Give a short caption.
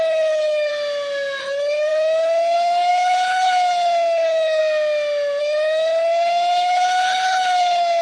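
Sterling Model M dual-rotor electromechanical siren sounding its fast wail, the fire signal.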